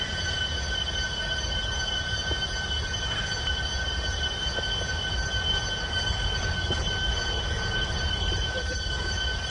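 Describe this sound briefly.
Steady outdoor background: a constant high-pitched drone over a low rumble.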